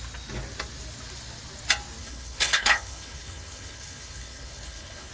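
Bread frying in sucuk fat on a hot griddle, a steady sizzle. There is a sharp knock about one and a half seconds in and a quick run of three knocks a moment later.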